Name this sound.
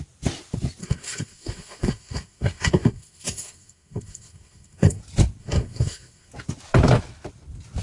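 handling objects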